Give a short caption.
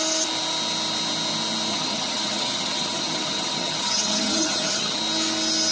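CNC trim-router spindle running at a steady high whine while it mills a truss rod channel in a wooden guitar neck. Louder cutting noise swells and falls away in stretches as the bit moves along its passes.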